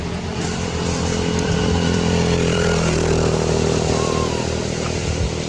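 A motor engine running steadily, growing louder toward the middle and then fading again, like a vehicle passing by.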